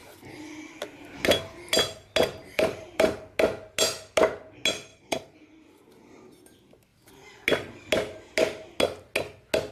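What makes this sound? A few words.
kitchen utensil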